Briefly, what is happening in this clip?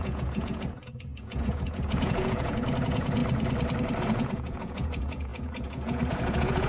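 Longarm quilting machine stitching, its needle running in rapid, even strokes while guided along a quilting ruler.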